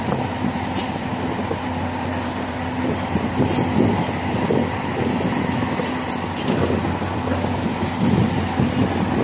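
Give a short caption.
Construction-site machinery running with a steady low engine hum, under scattered knocks and clanks of site work.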